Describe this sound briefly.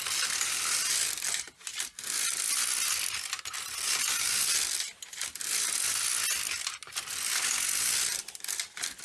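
Silver Reed LK150 knitting machine carriage being pushed back and forth across the plastic needle bed, the needles rattling as it knits row after row.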